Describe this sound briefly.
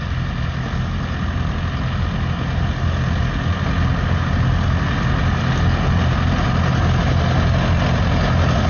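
John Deere 5115M tractor's four-cylinder diesel engine running steadily while its Baselier topper cuts back potato stalks.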